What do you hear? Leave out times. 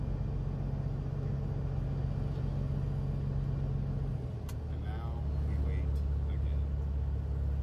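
Peterbilt's Caterpillar diesel engine running at a low, steady idle as the truck creeps forward in the lineup, heard from inside the cab.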